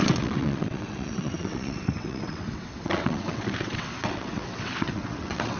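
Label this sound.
fireworks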